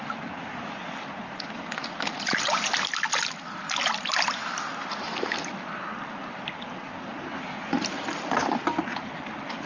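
A hooked crucian carp thrashing and splashing at the water's surface close in: a loud burst of splashing about two seconds in, lasting a couple of seconds, and a shorter, weaker one near the end.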